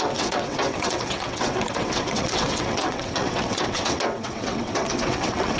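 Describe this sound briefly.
Hailstorm: hail and heavy rain pelting down, a steady rush packed with dense, irregular clicks of hailstones striking surfaces.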